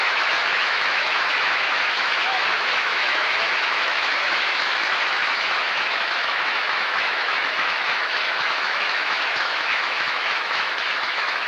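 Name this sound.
audience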